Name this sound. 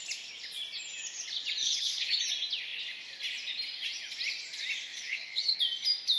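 birds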